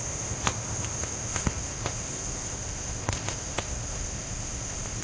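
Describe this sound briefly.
Insects droning steadily in one high, unbroken tone, with a few scattered sharp clicks and snaps, the kind a young wood fire makes as it catches.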